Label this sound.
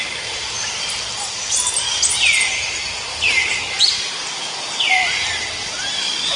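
animal call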